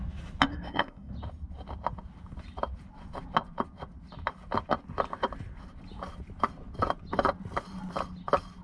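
Irregular sharp clicks and light taps of hand tools at work, a few a second, coming faster in the second half.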